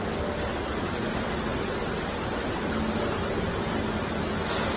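Steady rushing noise of spraying water, even throughout with no separate strikes or changes.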